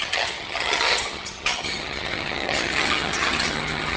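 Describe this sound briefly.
Kick scooter rolling over a tiled floor, its small wheels rumbling, with a string of clattering knocks and clicks.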